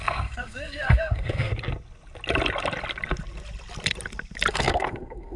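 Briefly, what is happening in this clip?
Seawater churning and splashing around a waterproofed GoPro action camera as it plunges into shallow sea.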